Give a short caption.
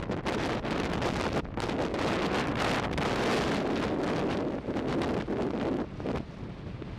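Strong gusting wind blowing across the camera microphone, loud and rising and falling in surges, easing briefly a few times.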